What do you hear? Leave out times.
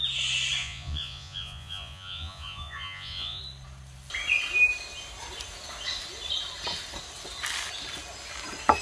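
Birds chirping and calling throughout.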